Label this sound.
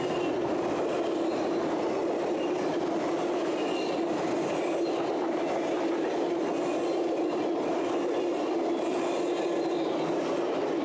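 train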